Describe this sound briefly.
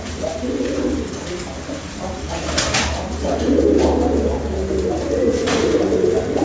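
Iraqi fancy pigeons cooing continuously, several voices overlapping, with a few sharp clicks now and then.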